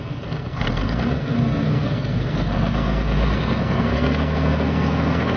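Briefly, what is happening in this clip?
SAME Laser 110 tractor engine running under way, heard from inside the cab, its revs dropping and picking up again several times.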